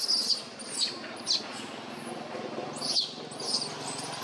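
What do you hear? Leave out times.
Baby long-tailed macaque calling: short whimpering coos that rise and fall in pitch.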